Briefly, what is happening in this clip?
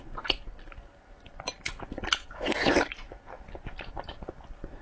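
Close-miked chewing and biting of soft food: many small wet clicks.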